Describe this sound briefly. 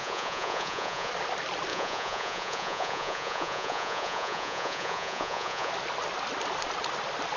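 Steady rain falling onto a flowing river.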